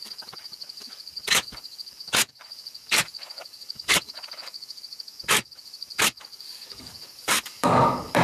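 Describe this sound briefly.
Hammer driving nails into the wooden trim board at the foot of a plywood door: a few scattered taps.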